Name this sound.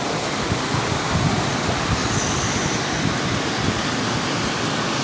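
river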